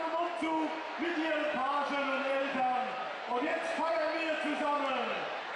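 A man talking loudly into a microphone over the tent's PA system, his voice raised and pitched high as in announcing.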